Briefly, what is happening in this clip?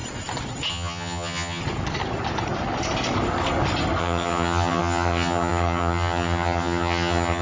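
Horse hooves clip-clopping on the road as a two-horse carriage passes.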